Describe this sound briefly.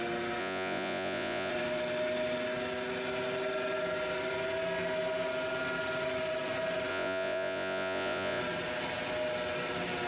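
Okamoto Grind-X CNC rotary surface grinder running under power: a steady machine hum made of several tones that slowly drift up and down in pitch, over a constant hiss.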